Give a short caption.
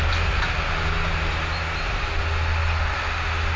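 New Holland 8970A tractor's six-cylinder diesel engine running steadily under load as it pulls a slurry tanker across a field, a continuous low drone that stays loud throughout.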